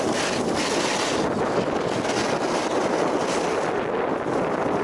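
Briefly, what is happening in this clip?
Wind buffeting the microphone, with skis scraping and hissing over hard-packed groomed snow during a fast downhill run.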